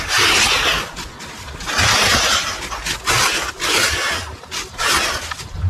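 Garden clean-up by hand: a run of rough scraping, tearing strokes, about one a second, with dull low thuds under some of them.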